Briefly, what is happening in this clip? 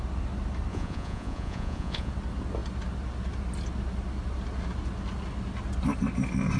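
Car engine idling, a steady low hum heard from inside the cabin.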